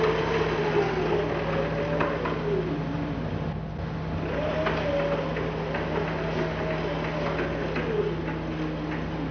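greenBull CNC gantry rolling back and forth along the machine by hand, its roller-chain drive turning, with a whine that rises and falls in pitch with its speed and a few light clicks.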